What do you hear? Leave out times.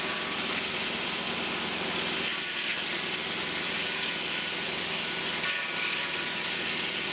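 Mobile Dimension portable circular-blade sawmill running at full speed as its carriage cuts along a log: a steady engine drone under the hiss of the blade through the wood.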